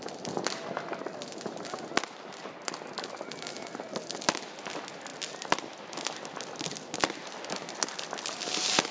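New Year's fireworks: sharp bangs of rockets and firecrackers every second or two over a continuous crackle of many fireworks going off at once.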